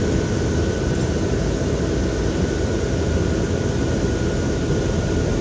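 Steady whir of the blower fans that keep a yard of inflatable Christmas decorations inflated, with a faint steady high whine.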